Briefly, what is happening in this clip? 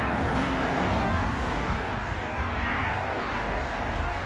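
Steady outdoor background rumble: an even, unbroken noise with no distinct events.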